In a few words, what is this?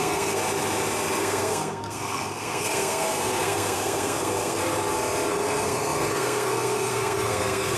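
machine motor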